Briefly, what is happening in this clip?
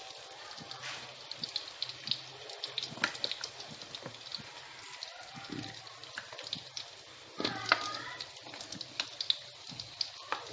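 Sweet potato and taro chunks sizzling in hot oil in a wok, with many small crackles and pops over a steady hiss.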